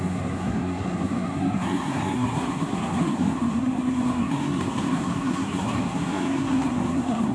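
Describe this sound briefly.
Yanmar AW70V rice combine harvester's diesel engine running steadily under load while the machine cuts and threshes rice, with a dense mechanical clatter over the engine note.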